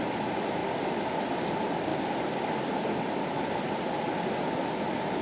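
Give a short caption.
Water of the Mastallone, a mountain river, running in a steady, unbroken rush that does not change.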